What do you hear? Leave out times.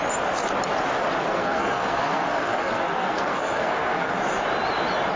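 Steady rush of distant ocean surf from the tsunami surge breaking along the beach.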